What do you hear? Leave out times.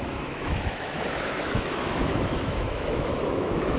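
Surf breaking and washing up the sand.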